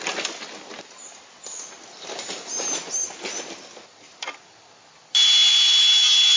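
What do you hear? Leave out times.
A loaded garden cart rattling and clattering as it is pulled over a gravel path.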